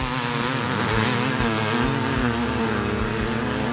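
Vintage twin-shock motocross bikes, among them a 1981 Maico 490 two-stroke, racing at full throttle, their engine notes rising and falling in pitch as the riders work the throttle.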